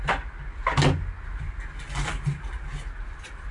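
Cardboard card box, its lid and foam insert handled by hand: a few short knocks and scrapes, the loudest and sharpest about half a second in, as the encased card is lifted out of the foam.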